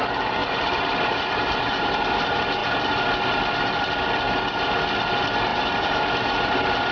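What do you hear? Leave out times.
BRISA WH2903A evaporative (swamp) cooler running with its blower motor and water pump both on, making a steady rattling noise that sounds like a failed motor bearing or bushing. The cause is the blower wheel (squirrel cage), which has slid out of position on its shaft and is rubbing against the housing.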